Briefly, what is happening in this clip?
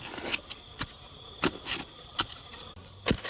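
Insects chirring steadily at a high pitch, with scattered sharp knocks and taps throughout and a few short rustling or scraping spells.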